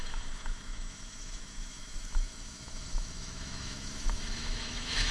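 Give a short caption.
Motorcycle on the move, with heavy wind rumble on the microphone over the engine.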